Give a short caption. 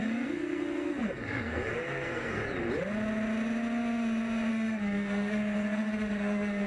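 FPV quadcopter's electric motors and propellers whining, the pitch rising and falling with the throttle.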